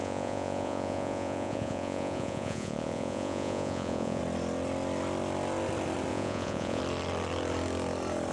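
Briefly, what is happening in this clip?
Four-wheeler ATV engine revving in deep mud, its pitch dipping and rising again several times, over a steady lower engine hum.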